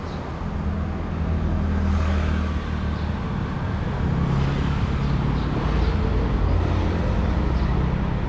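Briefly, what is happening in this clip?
City street traffic.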